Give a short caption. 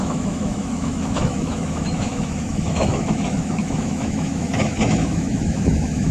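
Diesel engine of a Tata Hitachi 210 Super excavator running steadily at a low pitch.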